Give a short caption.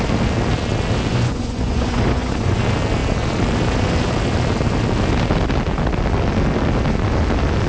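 3DR Solo quadcopter's electric motors and propellers buzzing steadily, heard from the GoPro mounted on the drone, mixed with wind rush. The motor pitch shifts briefly a few times as the drone manoeuvres.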